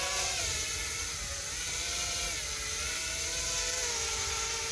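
FPV racing quadcopter in flight, its brushless motors and propellers whining with the pitch rising and falling as the throttle changes. The quad is flying normally.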